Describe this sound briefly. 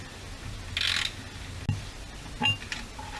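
Scattered light metallic clicks, taps and short rattles as a metal heat shield is offered up to the car's underbody and its fasteners are done up by hand.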